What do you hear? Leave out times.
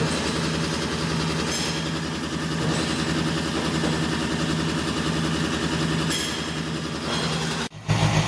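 Kotec plate beveling machine running with a steady hum.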